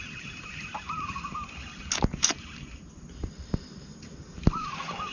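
Insects chirring steadily with a high, pulsing trill. A short wavering call comes twice, and two sharp clicks come about two seconds in.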